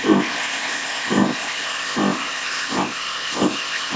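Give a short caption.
Hunslet Austerity 0-6-0 saddle tank steam locomotive pulling away with its train.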